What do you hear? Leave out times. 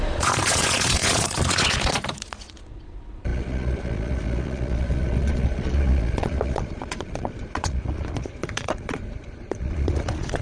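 A car tyre rolling over and crushing a series of objects on asphalt: a plastic tub of water beads, a plastic toy jeep and slime-filled balloons. It gives crunching and cracking of plastic.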